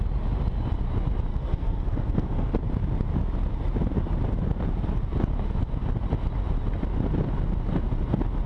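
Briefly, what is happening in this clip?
Weight-shift ultralight trike in flight: its pusher engine and propeller running steadily under heavy wind rush on the wing-mounted microphone.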